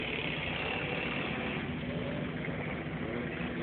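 K5 Blazer's engine running steadily, heard from inside the cab.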